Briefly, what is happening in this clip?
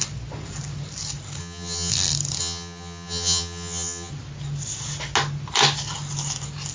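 Textured work gloves rustling and scraping against a small 1930s Junghans wristwatch as its case is worked open.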